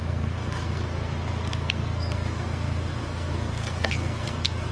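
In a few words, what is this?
knife chopping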